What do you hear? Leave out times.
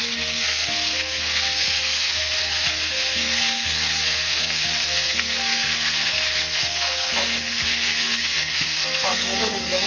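Carrot and green vegetable pieces sizzling in hot oil in an aluminium kadai, stirred and turned with a spatula. The frying hiss runs steadily under the stirring.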